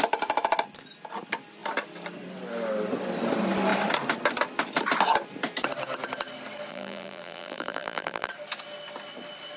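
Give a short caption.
Clusters of quick hammer blows driving nails into wooden drawer panels, several strikes to each burst, repeated throughout. In between, a small angle grinder with a sanding disc whines up and down in speed.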